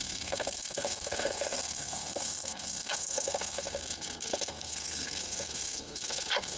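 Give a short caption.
Sandpaper rubbed by hand over the bare cast-aluminium CVT cover of a Yamaha Mio Sporty scooter to polish it: a scratchy rubbing in uneven back-and-forth strokes, with a few sharp clicks.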